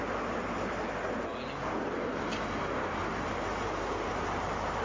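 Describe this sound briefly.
HST diesel power car running steadily: a constant low engine hum under a broad rumble.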